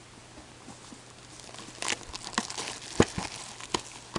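Crinkling and rustling of foil card packs and box packaging handled by gloved hands, starting about two seconds in, with a sharp tap a little after three seconds in.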